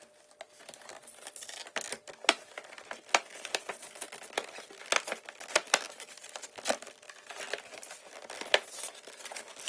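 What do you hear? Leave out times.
Clear plastic blister packaging and a cardboard box crinkling and crackling as hands open a boxed action figure, with many sharp clicks.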